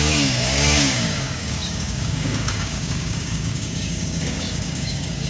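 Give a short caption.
A small engine running steadily and evenly at low speed, a low hum with no revving.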